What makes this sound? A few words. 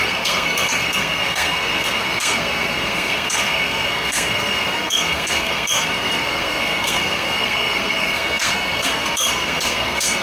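clicks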